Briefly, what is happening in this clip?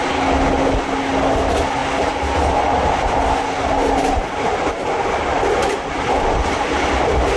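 Train running along the line, heard from inside the carriage: a continuous rumble of wheels on rail with a steady low hum that comes and goes, and frequent short clicks of the wheels over the track.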